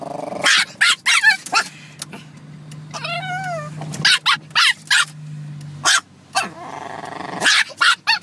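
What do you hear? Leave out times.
Small dog barking in quick bursts of sharp yaps, with growling between the bursts.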